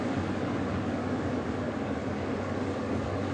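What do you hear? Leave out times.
Hyundai 215L crawler excavator's diesel engine running at a steady pitch, a constant low drone.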